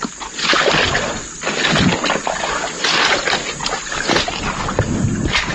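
Feet wading and squelching through deep swamp mud and water, with irregular splashy sloshes about once a second as the men slog through under a heavy load.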